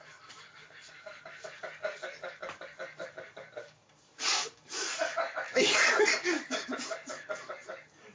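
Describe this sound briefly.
A man laughing and blowing out sharp, breathy puffs of air while chewing a bite of food that is too hot: he is burning his mouth.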